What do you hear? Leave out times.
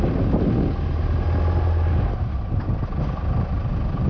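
Four-wheel-drive vehicle towing a trailer, its engine running steadily as it drives along a sandy dirt track, with a few knocks and rattles over bumps.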